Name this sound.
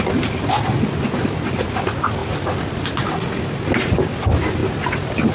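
chewing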